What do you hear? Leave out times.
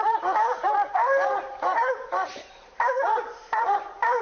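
Pack of hunting hounds baying at the foot of the tree where they hold a treed cougar.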